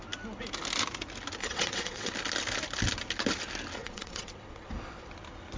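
A Doritos chip bag crinkling as it is handled and pulled open, with one sharp snap a little past halfway through.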